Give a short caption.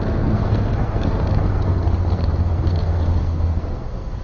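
Motorcycle engine running under way with heavy wind noise on the microphone.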